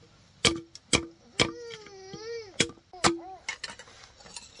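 Five sharp knocks on a hard object, each leaving a short ringing note. A young child's wavering cry sounds between them, about the middle of the stretch.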